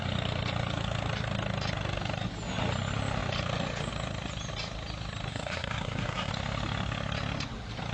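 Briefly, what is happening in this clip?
Tractor engine running steadily.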